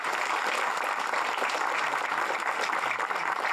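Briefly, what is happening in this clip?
Crowd applauding.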